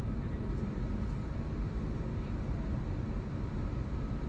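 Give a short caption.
Steady cabin noise inside an Airbus A321neo on the ground before takeoff: the engines at idle and the cabin air running evenly, with a faint steady whine.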